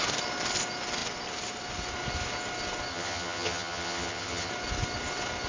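Insects chirping in a steady, even rhythm: short high-pitched pulses, about two to three a second.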